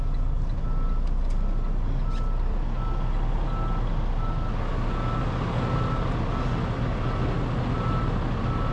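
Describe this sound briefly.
Semi truck's diesel engine running slowly while the rig backs up.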